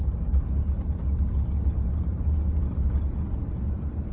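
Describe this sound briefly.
Steady low rumble of a vehicle driving along a paved road, heard from inside the cab: engine and tyre noise.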